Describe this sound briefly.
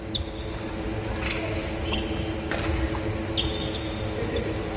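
Court shoes squeaking and scuffing on a wooden sports-hall floor, several short high chirps and sharp taps, over a steady hum.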